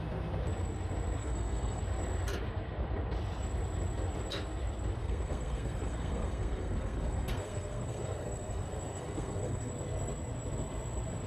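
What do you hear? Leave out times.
Hydraulic press running: a steady low mechanical hum from its motor and pump.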